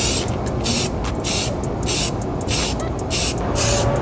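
Aerosol spray paint can hissing in about seven short bursts, roughly one every half second.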